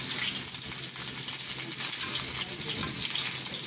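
Parboiled pork chunks sizzling as they fry in their own fat in an aluminium kadai, with a steady frying hiss and a metal spoon stirring and scraping through the meat.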